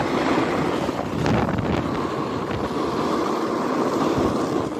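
Wind buffeting the microphone over the steady hiss and scrape of skis sliding on hard, icy packed snow during a downhill run.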